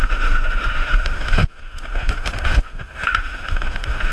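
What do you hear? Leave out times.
Mountain bike descending a dirt trail.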